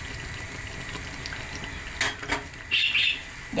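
Hot oil sizzling steadily in a frying pan as patongko (Thai fried dough sticks) fry, with a single sharp knock about two seconds in.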